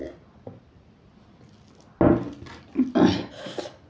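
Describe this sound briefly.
Close-up eating sounds: chewing and crunching of a rice meal eaten by hand, with small wet mouth clicks.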